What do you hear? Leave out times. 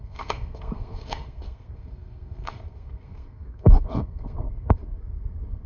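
Scattered rustling and scraping noises with a few knocks as cats paw at homemade fabric catnip toys on a tile floor.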